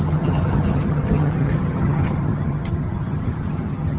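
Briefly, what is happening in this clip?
Road traffic.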